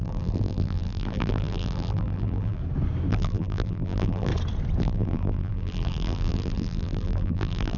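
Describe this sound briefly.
Jet ski engine running steadily at low speed, under wind buffeting the microphone and water washing against the hull in gusts.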